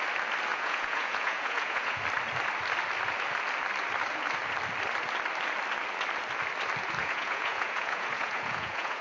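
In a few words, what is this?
applause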